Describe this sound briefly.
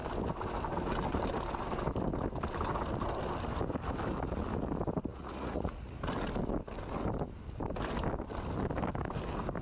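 Wind buffeting a GoPro's microphone during a fast run down a dry dirt trail, with a constant rush of noise. Frequent knocks and rattles from the bike over roots and bumps run through it.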